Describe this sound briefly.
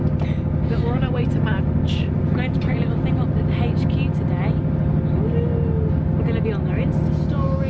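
Steady low hum and rumble of a moving train, heard from inside the passenger carriage, under people talking.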